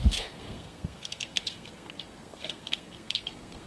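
Light handling noises of tomato slices being set between zucchini slices on a foil-lined sheet pan: a soft thump near the start, then a scatter of small, sharp clicks.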